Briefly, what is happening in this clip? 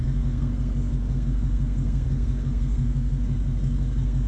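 Dodge Challenger 392's 6.4-litre HEMI V8 idling steadily through its factory exhaust, with a deep, even pulse.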